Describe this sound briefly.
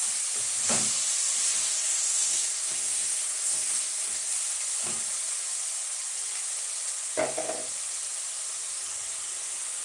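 Chopped kale (sukuma wiki) sizzling loudly in hot oil with fried onions in a metal pot, a steady frying hiss.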